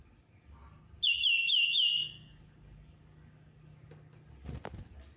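Common iora singing a quick run of four loud, downslurred whistled notes, then a brief rustle near the end as the caged bird moves on its perch.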